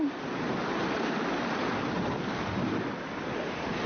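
Shallow sea water washing and sloshing over seagrass at the shoreline, with wind on the microphone. A held tone cuts off just after the start.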